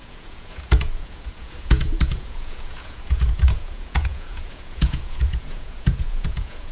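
Typing on a computer keyboard: irregular keystrokes in short runs with brief pauses, as numbers are entered into form fields.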